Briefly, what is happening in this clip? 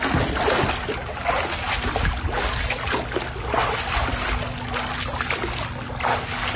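Water splashing and sloshing from a swimmer's arm strokes and kicks in a pool.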